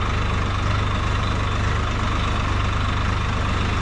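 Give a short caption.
Swaraj 855 tractor's three-cylinder diesel engine running steadily with an even low drone while the tractor is driven.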